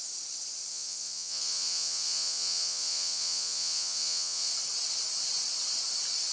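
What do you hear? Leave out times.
Shallow stream running over rocks, a steady rush of water, under a constant high buzz of summer insects.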